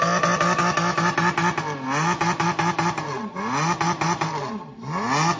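Pickup truck engine revving hard as its wheel spins in soft sand, the revs dipping and climbing back three times.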